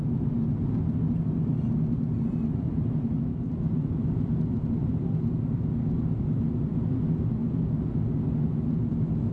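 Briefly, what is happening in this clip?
Steady cabin noise aboard an Airbus A340-300: a deep, even rumble of engines and airflow with a faint hum.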